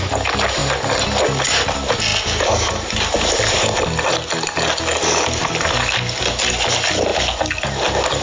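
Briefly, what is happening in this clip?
Mukbang eating of whole roast chicken by hand: chewing, tearing meat off the bone and lip smacking close to the microphone, a dense run of small wet clicks and crackles.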